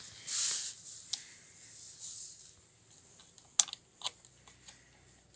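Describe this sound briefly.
Hands fitting a shrink-wrapped lithium battery pack into an electric scooter's deck and handling its wiring connectors: scattered sharp clicks and knocks with short bouts of rubbing and rustling.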